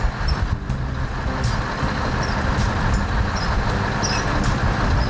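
The V8 diesel engine of a Scania R580 tractor unit runs with a steady low drone while the heavy-haul truck creeps along at walking pace under a multi-axle load.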